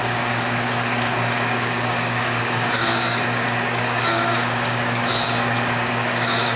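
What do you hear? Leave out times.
Belt-driven fly cutter spinning at speed on a rose engine ornamental lathe, cutting into ash: its motor gives a steady hum under a whirring hiss.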